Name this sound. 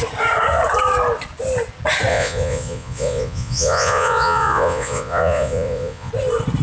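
bird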